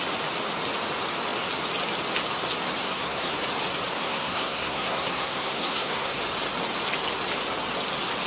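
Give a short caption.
Steady rain falling into a puddle, a constant even hiss with individual drops ticking here and there.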